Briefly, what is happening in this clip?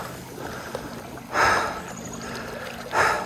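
Shallow, gravel-bottomed stream running and splashing close to the microphone.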